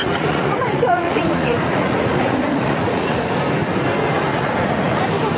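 Steady din of a busy shopping mall heard from a moving escalator: indistinct chatter over a continuous rumbling escalator noise.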